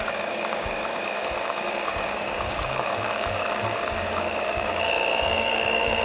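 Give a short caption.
Electric hand mixer beating cake batter on low speed.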